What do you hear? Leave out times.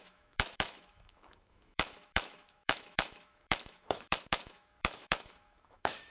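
Rapid pistol fire from an optic-equipped competition pistol: dozens of shots in strings, many in quick pairs, with short pauses between groups.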